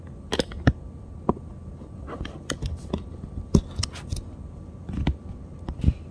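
Handling noise: irregular small clicks and knocks as a phone camera is gripped and repositioned by hand.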